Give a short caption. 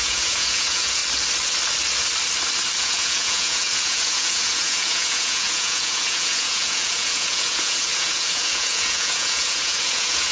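Flour-coated chicken pieces frying in hot oil, a steady sizzle.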